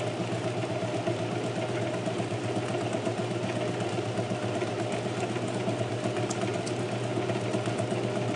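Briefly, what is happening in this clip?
Vintage Sears Kenmore belt-drive washing machine in its agitate cycle: a steady motor and transmission hum with the agitator churning water and clothes.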